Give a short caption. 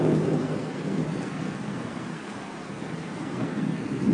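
Heavy summer downpour hissing steadily, with rolling rumbles of thunder.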